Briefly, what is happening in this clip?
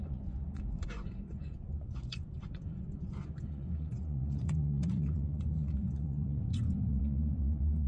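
Close-up eating: chewing, with a plastic fork scraping and clicking against a plastic takeout container in scattered sharp ticks.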